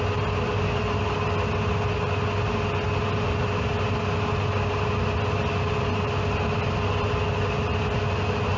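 Steady cockpit noise of a business jet in flight: airflow hiss with a low hum and a steady mid-pitched tone, the aircraft flying on its left engine after the right one was shut down following a bird strike.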